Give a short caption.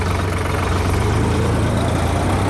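Sonalika Tiger DI 50 tractor's diesel engine running under way, heard from the driver's seat: a steady low drone with a whine above it that rises and falls in pitch several times as the speed changes.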